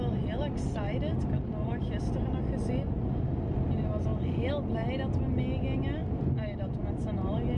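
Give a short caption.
Steady road and engine noise inside a moving car's cabin.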